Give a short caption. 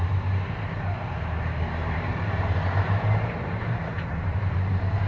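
Caterpillar 657G wheel tractor-scraper's diesel engines running hard under load as the bowl cuts and fills with topsoil, a steady low throbbing drone.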